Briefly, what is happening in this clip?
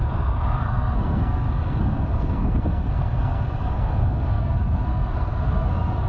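Wind rushing over the microphone of a road bike ridden fast in a race pack, with a steady whir from the bike's tyres and drivetrain.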